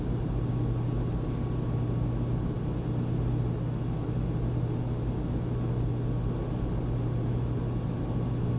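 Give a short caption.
Steady, loud low hum of running industrial machinery, unchanging throughout, with a few faint light clicks over it.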